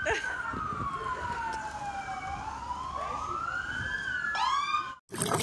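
Police car siren wailing, a slow tone falling and then rising again, switching to quick yelps near the end.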